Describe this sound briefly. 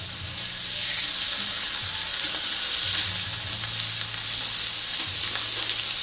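Bacon and raw beef burger patties sizzling on a hot round flat-top griddle, with sharp clicks of metal tongs as patties are laid down.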